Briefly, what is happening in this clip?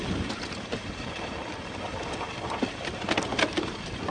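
DN iceboat's steel runners scraping over the ice while it sails, heard through the boat-mounted camera as a steady crackling hiss with many small clicks and knocks.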